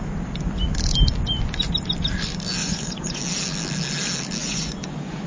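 Spinning reel being cranked to bring in line, a light whirring with a few faint clicks, over low wind rumble on the microphone. A few short high chirps sound about a second to two seconds in.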